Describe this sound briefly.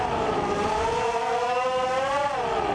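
FPV racing quadcopter's Cobra 2300KV brushless motors spinning 5045 bullnose propellers, heard close from the onboard camera: a whine whose pitch rises and falls with every throttle change.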